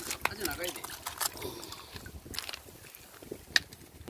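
River stones knocking and clicking together in a shallow stony riverbed while they are handled in the water, with sharp irregular clicks over low sloshing and rumble.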